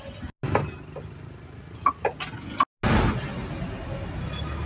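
Busy street ambience with a steady low rumble of traffic, broken by a few sharp knocks near the middle. The sound cuts out completely twice for a moment.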